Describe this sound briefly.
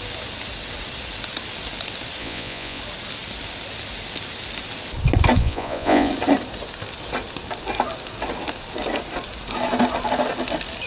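Food cooking over an open fire.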